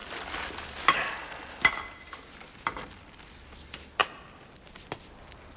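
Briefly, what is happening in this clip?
A fireplace being tended.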